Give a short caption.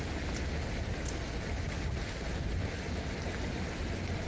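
Shallow river water running and splashing over stones at the bank.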